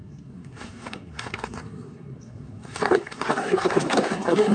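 A hand sloshing and rummaging through muddy water in a plastic tub, starting about three seconds in after a quieter stretch of light handling noise.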